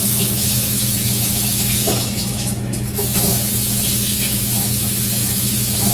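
Kitchen sink faucet turned on and running water steadily into the sink.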